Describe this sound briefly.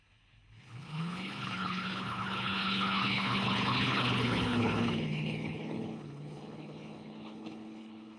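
A 1969 Dodge Super Bee's V8 accelerating hard past at close range.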